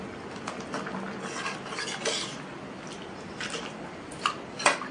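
Metal ladle stirring thick lentil sambar in a steel saucepan, scraping and clinking against the pan, with two sharp clinks near the end.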